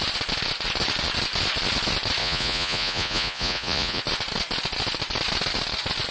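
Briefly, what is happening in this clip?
Fisherman Fireworks FP4726 'Go Celebrate' ground firework burning, spitting sparks with a dense, unbroken crackle of many small rapid pops.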